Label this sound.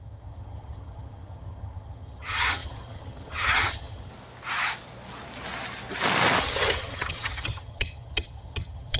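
car interior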